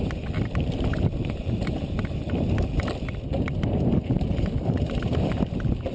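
Mountain bike rolling fast over a rough dirt trail: a steady rumble of tyres on dirt and stones, with the bike and the camera rattling and clicking over the bumps.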